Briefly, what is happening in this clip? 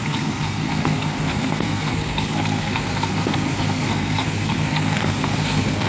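Steady hiss and low hum of an old optical film soundtrack.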